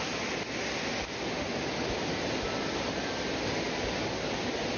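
Steady rushing noise of shallow sea water and wind at the shoreline, even throughout, with no clear separate events.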